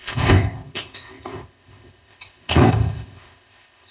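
A kitchen door knocking twice, about two and a half seconds apart, the second knock louder.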